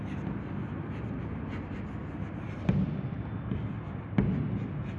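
Chalk writing on a blackboard: soft scratching and small ticks of the chalk against the board, with two sharper taps about three and four and a half seconds in.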